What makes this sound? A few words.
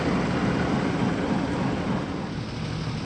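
diesel locomotive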